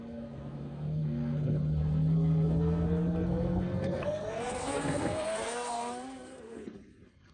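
McLaren 720S twin-turbo V8 accelerating, its engine note climbing steadily in pitch for several seconds as the car passes, then fading as it drives away near the end.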